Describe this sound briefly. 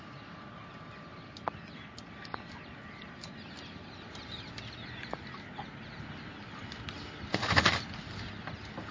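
Nylon gill net being handled by hand in a wooden canoe while a caught fish is freed from the mesh: faint rustling and small scattered clicks over a steady low background.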